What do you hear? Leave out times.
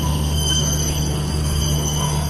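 Steady outdoor ambience: insects buzzing in several high pitches over a low steady hum, with a few faint short chirps scattered through.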